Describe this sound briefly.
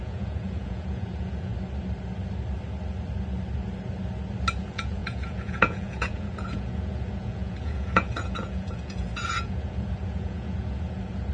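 Light clicks and clinks of food and utensils being handled on a plastic tray and dishes, in a few short clusters, over a steady low hum.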